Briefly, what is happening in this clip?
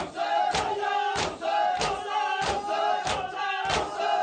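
A group of men chanting a noha together in unison while beating their chests in matam.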